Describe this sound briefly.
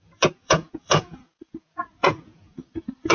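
Marker tip tapping and scraping on a writing board in about six short, irregular strokes as a word is handwritten.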